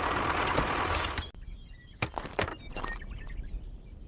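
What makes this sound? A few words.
toy pieces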